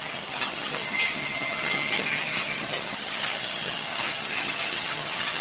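Steady outdoor street noise with scattered clinks and knocks.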